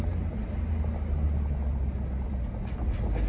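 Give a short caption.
Truck engine running steadily on the road.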